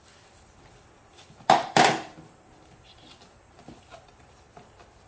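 An old cardboard coin box being pulled open, the aged cardboard soft and coming apart. Two short, loud rips sound close together about one and a half seconds in, then a few faint taps and clicks.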